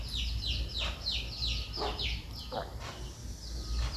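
Small birds chirping faintly, a quick run of short falling chirps several times a second, with a few soft knocks.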